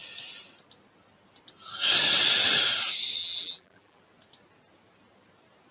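Computer mouse clicking, several quick double-clicks, with one loud breath out lasting nearly two seconds about one and a half seconds in.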